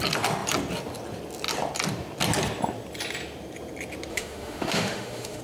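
Bench-mounted hand lever shear cutting a steel knife blank: a quick series of sharp metallic snaps and clicks as the blade nips off pieces of steel, the loudest about two seconds in and again near the end.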